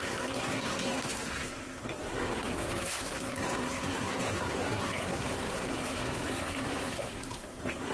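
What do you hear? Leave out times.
Water churning and sloshing in the tub of a Panasonic 16 kg top-loading washer (NA-FS160P3X) agitating in its Super Delicado wash cycle, over a steady hum.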